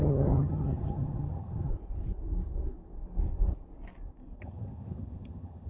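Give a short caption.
Car driving along a road, heard from inside the car: a low engine and road rumble.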